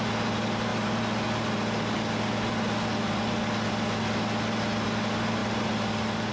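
International Harvester 1466 tractor's turbocharged six-cylinder diesel running steadily at a constant pitch, heard close up while pulling an IH 720 five-bottom moldboard plow through the soil. The sound eases off near the end.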